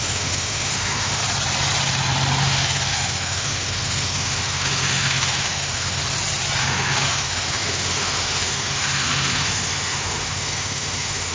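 Pressure washer running steadily: the engine's even hum under the hiss of the high-pressure water jet spraying a wall.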